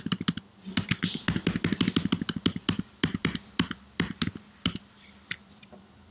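Computer keyboard keys clicking in a quick, uneven run of keystrokes, which thins out and stops about five seconds in.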